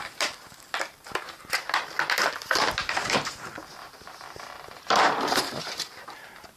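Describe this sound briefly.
Stiff plastic blister packaging being worked and torn open by hand, with crackling, crinkling plastic and scattered sharp clicks.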